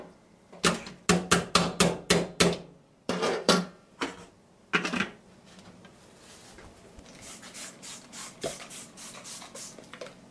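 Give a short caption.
Tap water running into a stainless steel sink while a glass and a metal colander are rinsed, with dishes knocking.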